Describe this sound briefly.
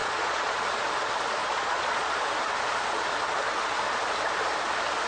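Creek water trickling through the rocks of a small dam into a pool, a steady, unbroken rush.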